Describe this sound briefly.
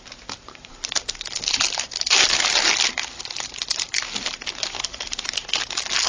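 The foil wrapper of a Panini Contenders basketball card pack being torn open and crinkled by hand.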